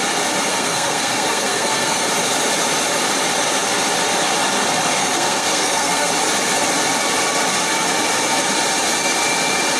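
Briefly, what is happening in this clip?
Mowing machine's engine running steadily under load while it cuts a grassy slope. It makes a continuous drone with a high whine, growing slightly louder over the stretch.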